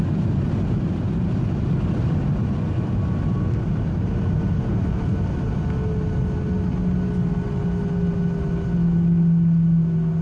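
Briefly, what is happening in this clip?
Cabin noise inside a Boeing 737-700 with CFM56-7B engines during the landing rollout, heard from a seat over the wing. A loud roar of engines and wheels on the runway eases as the jet slows.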